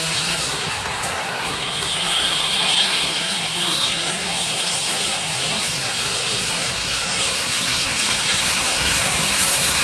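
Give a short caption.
Freight train of tank cars rolling slowly past below, a steady rumble and hiss with a low hum.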